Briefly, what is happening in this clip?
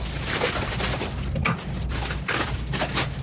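Plastic wrapping rustling and crinkling as a folding camping rocker chair is pulled free and handled, with scattered knocks and clicks from its metal frame.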